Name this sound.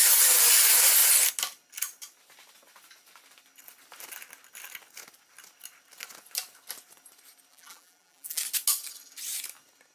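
spray can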